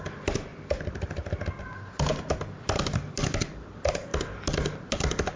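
Typing on a computer keyboard: irregular, faint keystroke clicks as a line of text is entered.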